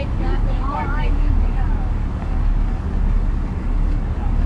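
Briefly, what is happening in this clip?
Steady low rumble of outdoor road-traffic noise.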